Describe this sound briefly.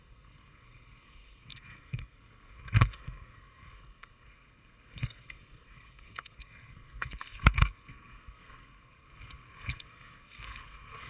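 Snowboard sliding and carving through powder snow.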